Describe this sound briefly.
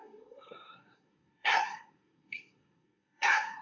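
A six-month-old pug puppy shut in a plastic crate, barking and yelping in protest at being confined.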